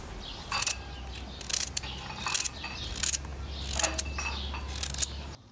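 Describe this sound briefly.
Kitchen knife cutting pieces off a raw carrot held in the hand, each cut a crisp snap at irregular intervals.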